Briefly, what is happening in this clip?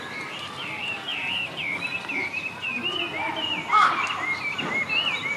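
Small birds chirping and twittering: a quick run of short, wavering high notes.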